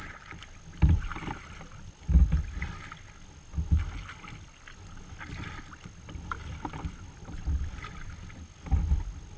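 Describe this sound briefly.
Sea kayak being paddled across calm water.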